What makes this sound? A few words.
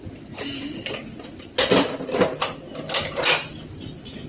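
toy shield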